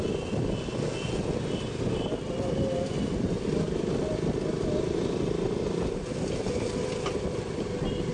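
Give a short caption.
Riding a motorcycle through city traffic: steady engine and road noise, with short car and scooter horn honks a few times.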